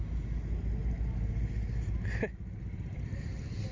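A small engine idling steadily, with one short sharp sound a little over halfway through.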